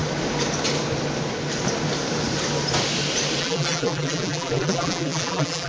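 Roboxis T-robot egg-tray case-packing machine running, a steady machine hum with repeated clicks and knocks as the gripper and conveyor move. There is a stronger hiss about two and a half seconds in.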